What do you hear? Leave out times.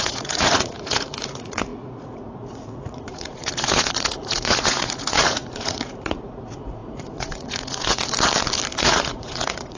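Foil trading-card pack wrappers being torn open and crinkled by hand, in repeated bursts of tearing and crinkling, one pack after another.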